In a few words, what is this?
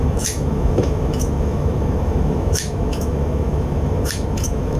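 hand clicks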